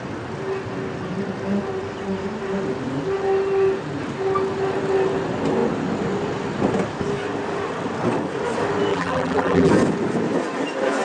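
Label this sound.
diesel train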